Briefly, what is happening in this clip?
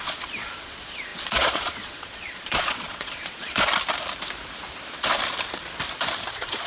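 Machete chopping into a banana stem to split it down the centre.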